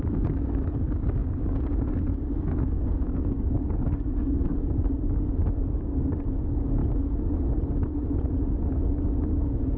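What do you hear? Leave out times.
Steady wind rush over the microphone of a camera riding along on a road bike at race speed, with an unbroken low hum underneath.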